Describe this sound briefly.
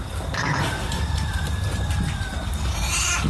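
Sheep making several short, low calls.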